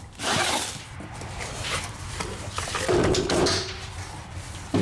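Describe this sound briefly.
A cardboard shipping box being opened and handled: a series of irregular rips, scrapes and knocks.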